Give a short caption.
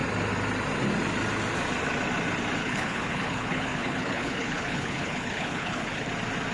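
Steady hum of a wheel-repair vertical CNC lathe's machinery running, with a constant low drone and an even noise over it. No cutting or impacts stand out.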